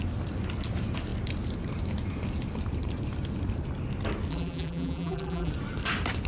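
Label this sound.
cat eating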